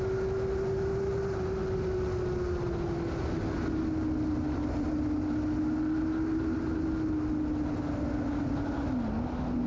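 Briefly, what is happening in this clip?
Vehicle engine running steadily at road speed.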